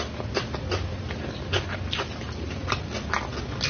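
Close-miked mouth chewing a mouthful of food: irregular wet clicks and smacks, roughly two a second, over a faint low hum.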